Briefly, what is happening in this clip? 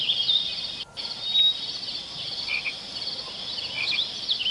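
Chorus of insects and frogs.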